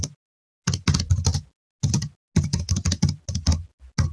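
Typing on a computer keyboard: a single keystroke near the start, then quick runs of key clicks with short pauses between them from about a second in.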